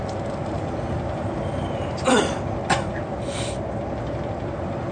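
Steady engine and road noise heard from inside a shuttle bus running on a highway. About two seconds in, a person clears their throat once, loudly and briefly, followed by a short click and, a second later, a brief hiss.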